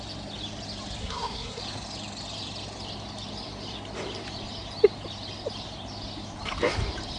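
Outdoor farmyard ambience over a steady low hum. A few short bird calls come through, one sharp short call about four and a half seconds in is the loudest, and there is a rustle near the end.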